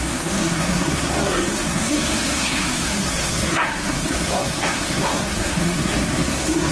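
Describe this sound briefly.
Teriyaki-glazed salmon sizzling on a hot Lang griddle under its radiant clamshell, over a steady low hum.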